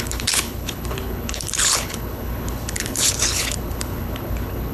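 Dry, papery onion skin crackling and tearing as it is peeled off the onion by hand, in three short bursts.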